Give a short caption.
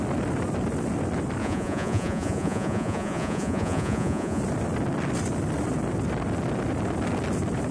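Loud, steady wind noise buffeting the microphone, a rough low rumble with no breaks.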